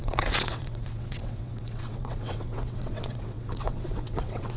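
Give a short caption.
Close-miked biting and chewing of a bagel sandwich with lox and cream cheese.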